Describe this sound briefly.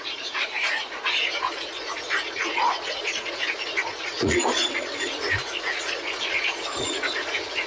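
Metal ladle and fine mesh strainer clinking and tapping against a stainless-steel soup pot while foam is skimmed off simmering sour soup, a few light clinks scattered over a low steady background.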